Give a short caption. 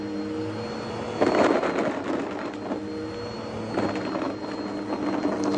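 Bissell CleanView OnePass upright vacuum running on carpet, its motor humming steadily.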